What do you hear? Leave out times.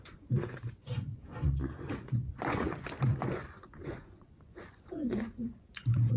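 Someone crunching and chewing Lay's potato chips, in sharp, irregular crunches.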